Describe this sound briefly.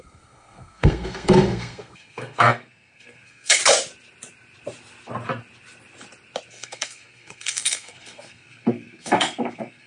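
Plastic bucket being handled and turned over: irregular knocks, taps and light scrapes of hard plastic.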